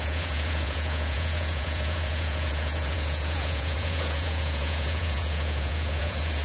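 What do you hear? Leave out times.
Fishing boat's engine running steadily with a strong low drone, over a steady rush of water along the hull as the boat moves.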